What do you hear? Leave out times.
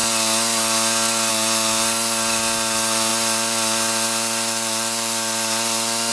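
Portable band sawmill's engine running steadily as it drives the blade through a large stump.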